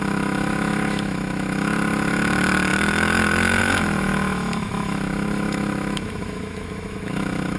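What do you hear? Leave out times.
Yamaha YFZ450 quad's single-cylinder four-stroke engine under way, heard from the machine, revving up and easing off again and again.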